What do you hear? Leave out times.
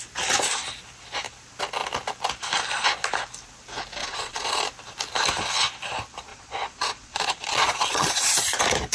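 Paper planner stickers being handled, peeled from their backing sheet and pressed onto a planner page: irregular scratchy rustles and small sharp clicks.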